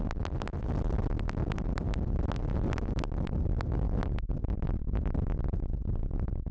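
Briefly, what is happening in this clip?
Strong wind buffeting the camera microphone: a steady low rumble with frequent crackling pops.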